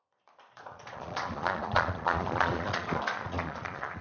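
Audience applauding: dense, irregular clapping that starts about half a second in and builds to a steady level within a second.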